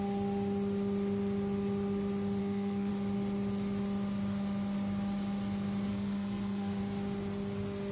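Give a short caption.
Steady electric hum of the running motors and machinery of a feed pellet production line: a low tone with a few higher tones above it, holding level with no breaks.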